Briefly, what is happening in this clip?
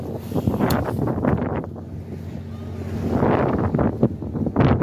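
A fishing boat's motor humming steadily, with gusts of wind on the microphone and rushing water along the hull coming and going in several surges.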